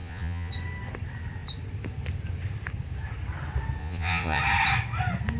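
A rooster crowing faintly in the background, one call about a second long near the end, over a low steady hum.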